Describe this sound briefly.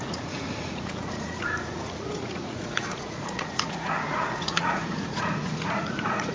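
Crunching and chewing of crispy deep-fried duck eaten by hand, with scattered sharp cracks as the crisp skin and bones are bitten and torn.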